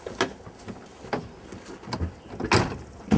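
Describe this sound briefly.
Several irregular knocks and thumps.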